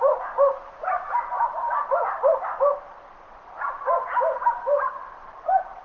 Largu, 01.Nov.2008 - 10:00pm
Romania